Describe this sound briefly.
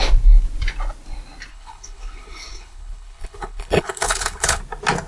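Scattered clicks, knocks and rustling of objects being handled and moved about.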